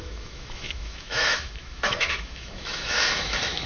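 Three short, soft brushing strokes of a paintbrush on watercolor paper, about one and a half seconds in, then at two seconds and three seconds, over a faint low hum.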